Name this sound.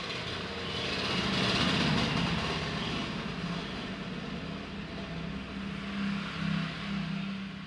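vehicle engine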